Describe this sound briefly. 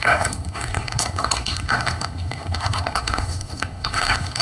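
Clear jelly slime with plastic gems being squeezed and pushed by hand out of its plastic tub.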